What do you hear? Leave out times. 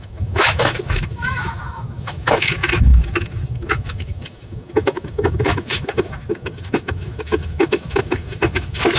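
Scattered small clicks, taps and light rattles of hands working on a plastic car navigation-screen unit with a screwdriver and small screws.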